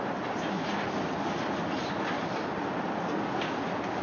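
Steady room noise in a meeting room, a constant hiss like ventilation, with a few faint clicks and small movement sounds.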